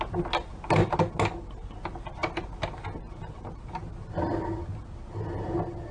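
A plastic toy garbage truck being handled and moved on a wooden tabletop: a cluster of sharp plastic clicks and knocks about a second in, then scattered lighter clicks.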